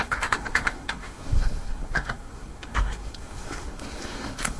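Typing on a computer keyboard: a quick run of keystrokes in the first second, then a few separate key presses spaced out over the next few seconds.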